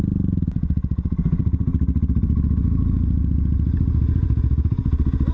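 Single-cylinder four-stroke dual-sport motorcycle engine. It comes down in revs at the start, then runs at low, steady revs.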